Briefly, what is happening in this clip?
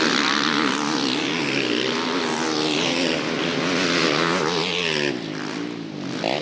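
Motocross bike engines revving as riders race past on a dirt track, several engines at once, their pitch rising and falling.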